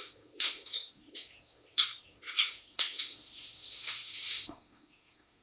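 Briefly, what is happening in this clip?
Mustard seeds crackling and popping in hot oil in an aluminium kadai. A loud sizzle follows as chopped raw mango and green chillies hit the oil, with a spatula stirring and scraping against the pan.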